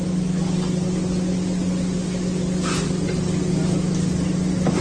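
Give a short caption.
Steady low machine hum of commercial kitchen equipment with a faint hiss, broken by a few sharp clinks of metal tongs against steel pans.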